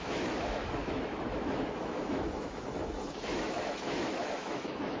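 Heavy storm downpour pelting down, a loud, dense, steady rushing patter.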